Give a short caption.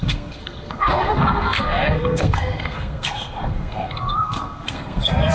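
Indistinct voices talking, with scattered sharp knocks from tennis balls on a hard court.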